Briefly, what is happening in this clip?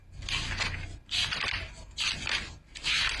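Paper being handled.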